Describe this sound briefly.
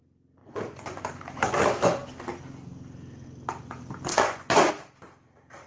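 Skateboard on a concrete floor during freestyle tricks.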